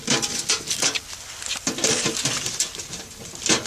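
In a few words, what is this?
camp stove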